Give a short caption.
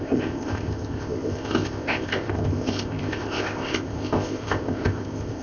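Wooden spoon stirring fava beans in salsa verde in a glazed clay pot: faint wet squelching with soft, irregular taps of the spoon against the pot, over a low steady hum.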